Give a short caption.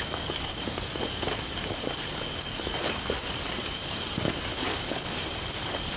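Night insects chirping steadily.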